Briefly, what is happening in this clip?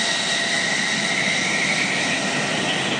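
Military jet engines.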